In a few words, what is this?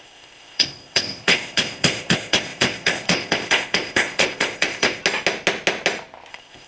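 hammer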